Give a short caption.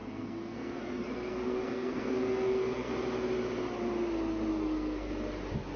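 Tractor engine running under loader work, its speed rising and falling as it moves and lifts round bales.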